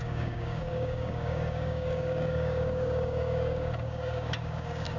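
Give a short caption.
Caterpillar skid steer's diesel engine running steadily under remote control.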